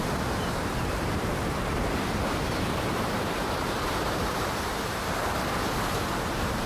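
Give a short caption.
Heavy surf.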